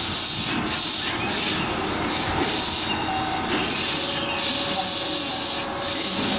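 Keihan 9000 series electric train standing at the platform, its compressed-air system hissing on and off in stretches of about a second, over a low steady rumble.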